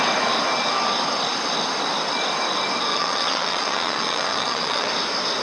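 A steady chorus of insects shrilling, over a low, even hiss of road traffic.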